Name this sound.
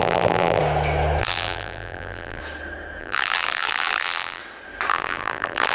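rifle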